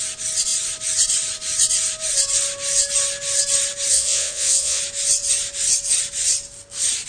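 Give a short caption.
Steel blade of a Japanese kitchen knife scraped back and forth on a wet, coarse #120 waterstone, grinding the lower bevel.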